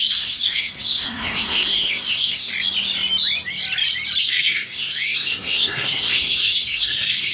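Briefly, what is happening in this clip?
Caged birds chirping and squawking without a break, many high, short calls overlapping in a dense chatter.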